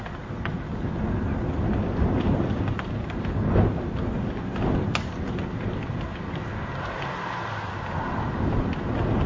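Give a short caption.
Gusting wind and rain heard from inside a house.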